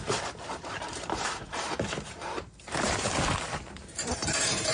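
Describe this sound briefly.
Crumpled newspaper rustling and wire-cage and plastic litter-tray parts knocking as a cat cage is tidied by hand.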